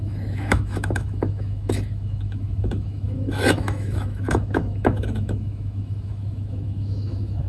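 Metal spoon scraping and clinking against the rim of a tin can and a stainless steel bowl while scooping powder, a scatter of light clicks and scrapes, the loudest about three and a half seconds in, over a steady low hum.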